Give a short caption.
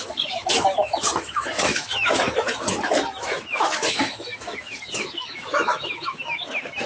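A flock of young heritage chickens clucking and calling softly while they feed.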